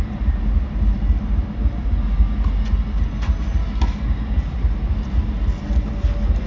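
Tennis ball struck with rackets during a rally: a few short sharp hits about two and a half to three and a half seconds in, over a loud steady low rumble.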